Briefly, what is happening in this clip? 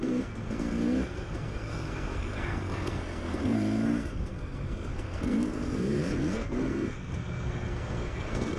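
Husqvarna TE 300i's two-stroke single-cylinder engine revving up and down over and over as the enduro bike is ridden along a rough dirt trail.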